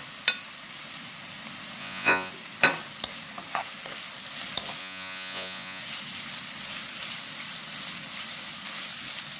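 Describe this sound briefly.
Rehydrated celtuce stems (gungchae) stir-frying in chili oil with garlic and green onion in a nonstick pan, with a steady sizzle.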